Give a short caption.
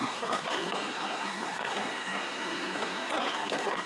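Scale RC crawler's electric motor and geared drivetrain whining steadily at crawling speed, with scattered clicks and now and then a sharp knock as the tyres and chassis bump and scrape over loose rocks.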